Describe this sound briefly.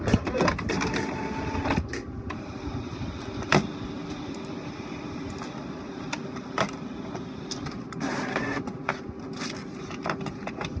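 HP Officejet inkjet all-in-one printer printing a page.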